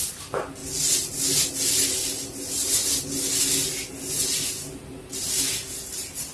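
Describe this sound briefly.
Repeated soft rubbing swishes of paint being spread onto a wooden door frame.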